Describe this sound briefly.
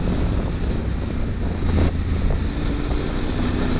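Motorcycle engine pulling hard and rising in pitch several times as the bike accelerates between bends, half buried under heavy wind buffeting on the microphone at riding speed.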